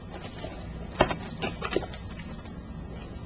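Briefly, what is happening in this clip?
A few light clicks and knocks from a cake tin being handled as a charlotte is unmoulded.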